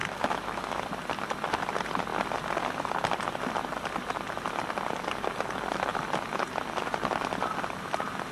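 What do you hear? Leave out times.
Rain, with water trickling down a rain chain onto wet pebbles, as a steady hiss.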